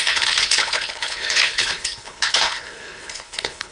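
Computer keyboard typing: a run of quick, irregular keystrokes.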